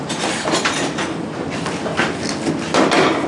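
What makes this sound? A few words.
rooster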